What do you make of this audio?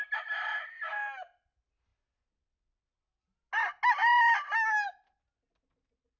Sound effects > Animals
250820 104023 PH Roosters
Roosters. (Take 2) Recorded in the surroundings of Santa Rosa (Baco, Oriental Mindoro, Philippines)during August 2025, with a Zoom H5studio (built-in XY microphones). Fade in/out applied in Audacity.